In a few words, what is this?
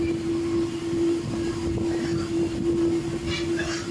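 bus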